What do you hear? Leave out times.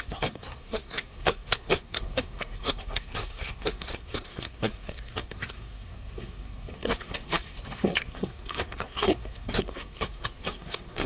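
Close-miked eating: a person chewing and biting into crunchy food.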